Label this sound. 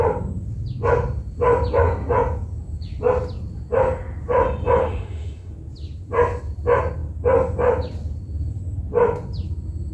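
dog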